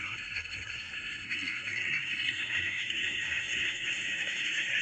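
Belarus tractor pulling a laser land leveler across a field, heard faintly from far off under a steady high-pitched buzzing hiss that grows a little louder about two seconds in.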